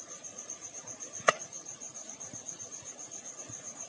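A cricket chirping faintly and steadily, a high pulsing note repeating about eight times a second. About one and a half seconds in there is a single sharp click, the loudest sound.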